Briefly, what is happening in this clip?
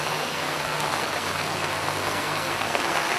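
Steady rain falling.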